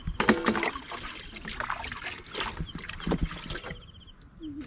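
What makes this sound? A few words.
dish washing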